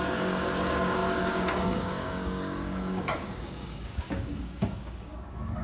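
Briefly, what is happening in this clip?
Single-head quilting machine and its motors running, in several stretches of whirring and humming.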